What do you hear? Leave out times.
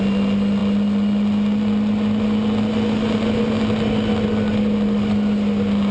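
Ford Sierra RS500 Cosworth's turbocharged two-litre four-cylinder engine at race speed, heard from inside the cabin.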